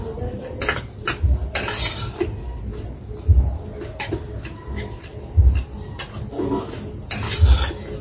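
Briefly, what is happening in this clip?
Steel spoon clinking and scraping against a stainless steel bowl of upma as it is scooped and eaten, in scattered single clicks and short scrapes, with soft low thumps in between.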